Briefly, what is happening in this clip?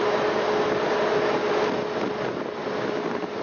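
Airbus A340-600's four Rolls-Royce Trent 500 turbofans on final approach: a steady hum over a whooshing rush.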